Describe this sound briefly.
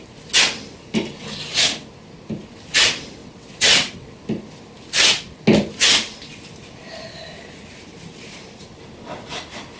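Flat trowel scraping over waterproofing membrane pressed into mortar in a wall corner.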